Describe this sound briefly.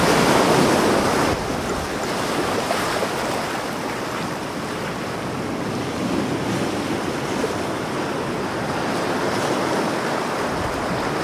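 Ocean surf.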